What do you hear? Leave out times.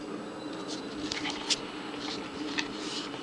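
Irregular light clicks and ticks, two of them sharper than the rest, over a steady low hum.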